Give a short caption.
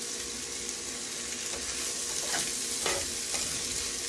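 Ramen noodles and mixed vegetables sizzling in a stainless-steel skillet while being stirred, with a steady frying hiss and scattered light clicks of the utensil against the pan.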